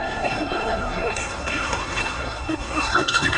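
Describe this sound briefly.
Human voices: a murmur of talk with high-pitched cries that bend up and down in pitch.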